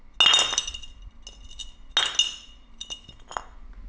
Sound effects > Objects / House appliances
Glass bottle dropped on concrete floor
A glass wine bottle being gently dropped on a concrete floor (in the recycling room). Recorded with a Zoom H1.
Crash, Glass, Bottle, Concrete, Floor, Impact, Dropping, Drop